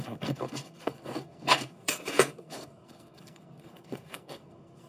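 Serrated bread knife sawing through a crusty sourdough loaf: a quick run of sawing strokes over the first three seconds, then a few light knocks.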